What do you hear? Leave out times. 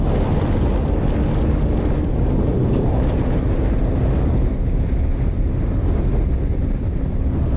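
Yamaha Sniper 155 motorcycle's single-cylinder engine running steadily at speed, with heavy wind rushing over the camera microphone.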